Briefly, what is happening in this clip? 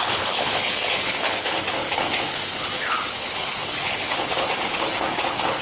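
Fish fillet frying in oil and melted butter in a pan, a soft steady sizzle with scattered small crackles.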